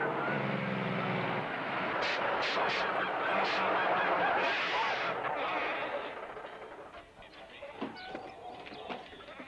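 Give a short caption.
Kenworth semi-truck's diesel engine running steadily.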